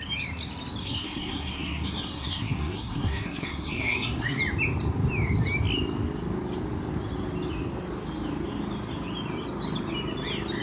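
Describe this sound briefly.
Many small birds chirping and singing at once, a dense chorus of short high calls.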